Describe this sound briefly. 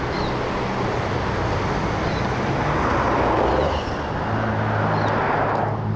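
Passing street traffic.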